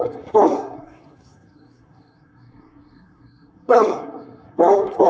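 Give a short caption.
A large brindle bully-type dog barking.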